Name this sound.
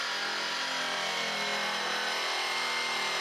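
drum polisher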